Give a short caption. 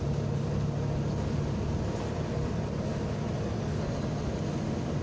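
Volvo B7TL double-decker bus running on the road, its engine and drivetrain drone heard from inside on the upper deck.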